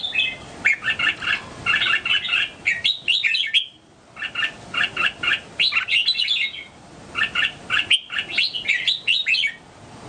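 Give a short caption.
Young red-whiskered bulbul singing: quick runs of bright chirping notes that go on almost without pause, with a few short breaks.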